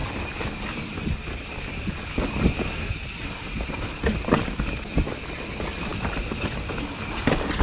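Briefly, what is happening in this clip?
Mountain bike rolling fast down a dirt forest singletrack: tyre noise on earth and leaf litter, wind on the microphone, and the rattle and knocks of the bike over roots and bumps.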